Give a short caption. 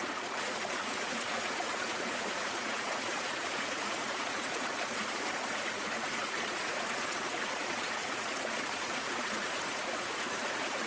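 Stream water flowing steadily, a continuous even rush and trickle.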